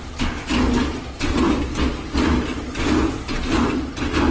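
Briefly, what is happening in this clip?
Toy steam train running on its track.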